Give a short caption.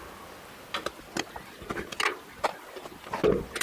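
Irregular clicks, taps and light knocks of steel rods, a lead screw and 3D-printed plastic parts being handled and fitted together by hand.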